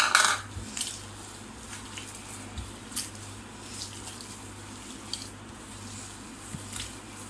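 A hand squeezing and mixing a wet mash of boiled potatoes, spices and green chutney in a bowl: wet squishing, loudest in a burst at the start, then soft scattered squelches.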